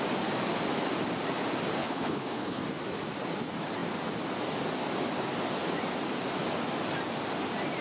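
Bridal Veil Falls at Niagara crashing onto the boulders close by: a loud, steady rush of falling water.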